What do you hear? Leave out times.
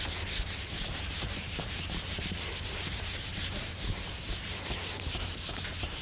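Whiteboard eraser rubbing across a whiteboard in quick, even back-and-forth strokes: a soft, steady scrubbing as the board is wiped clean.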